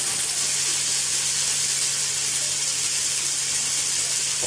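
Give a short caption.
Onions and freshly added ginger, cumin and chilli paste sizzling in hot oil in a metal kadai while a spatula stirs and scrapes the pan. The masala is being fried down.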